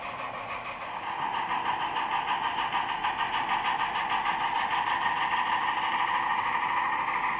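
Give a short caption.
HO-scale model steam locomotive's Loksound 5 sound decoder playing steam running sounds through its small onboard speakers, along with the train's wheel noise on the track.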